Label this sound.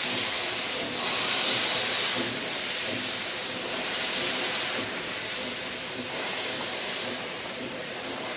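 steam locomotive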